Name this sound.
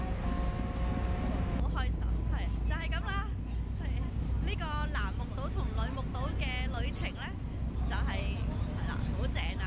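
ferry engine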